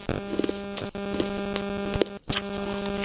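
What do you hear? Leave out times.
Chewing a mouthful of crunchy frozen ice food: crackly crunches and sharp clicks.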